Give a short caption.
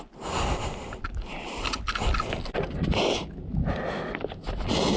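Heavy, extra-loud breathing of a person exerting hard, picked up right at the mouth by a GoPro held in the teeth.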